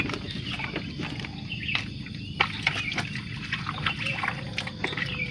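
Wet groundbait being crumbled by hand in a plastic bowl: soft wet squelches and scattered light clicks, with small splashes and trickles as bits drop into the water.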